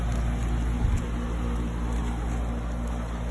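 Outdoor air-conditioner unit running with a steady hum, with a single short bump about a second in.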